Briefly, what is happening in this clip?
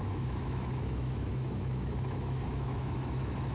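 A Lancaster bomber's Rolls-Royce Merlin V12 piston engines running steadily with their propellers turning: a loud, even, deep drone that holds at one pitch and level, with no run-up or throttle change.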